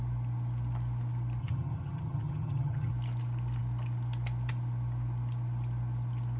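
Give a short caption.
Yukon potato chunks frying in oil in a nonstick skillet, a steady sizzle with a few sharp clicks of the spatula against the pan. Under it runs a loud, steady low hum.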